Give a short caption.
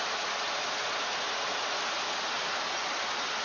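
ER470 combine harvester running steadily as it cuts and threshes lodged rice: engine and machinery noise with a steady whine over it.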